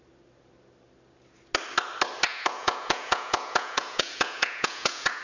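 One person clapping their hands alone, steadily at about five claps a second for some four seconds, starting about one and a half seconds in.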